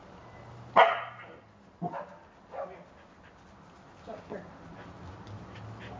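Border collie barking: one sharp, loud bark about a second in, followed by a few softer short barks.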